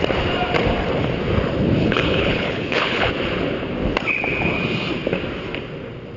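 Ice hockey skate blades scraping and carving on the ice, with two hissing surges about two seconds in and several sharp clacks of sticks on ice and puck.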